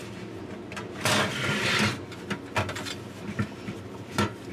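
Metal top cover of a network video recorder being pushed back and worked off its case: a scraping slide about a second in, then a few sharp metallic clicks and knocks.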